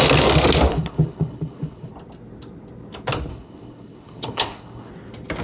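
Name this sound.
knitting machine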